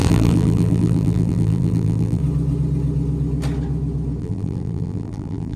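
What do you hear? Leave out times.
A 6.0-litre LS V8 engine in a pickup truck is cranked briefly, catches with a sudden loud start and runs at a steady idle.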